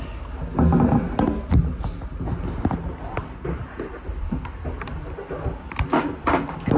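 Close-up handling noise: hands tapping and knocking against a phone and a hard tabletop, several sharp separate knocks at irregular intervals.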